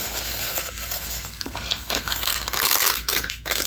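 Crinkling and rustling as a paper napkin and a small wrapper packet are handled, loudest about three seconds in.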